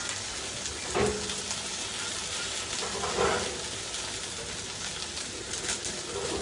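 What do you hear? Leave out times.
Baby aubergines and spring onions sizzling in olive oil in a stainless steel sauté pan over high heat: a steady frying hiss, broken by a few light knocks and pops.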